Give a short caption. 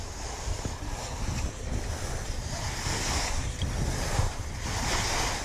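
Skis hissing and scraping over spring corn snow on a downhill run, with wind buffeting the microphone.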